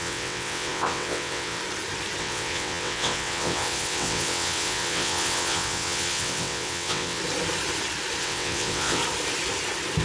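Chicken pieces and chopped vegetables sizzling in hot oil in a nonstick pot, stirred with a wooden spoon: a steady frying hiss with a few sharp clicks of the spoon.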